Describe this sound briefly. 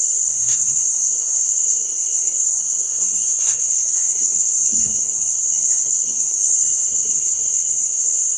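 Dense, steady high-pitched chorus of insects droning without a break, with a few faint clicks.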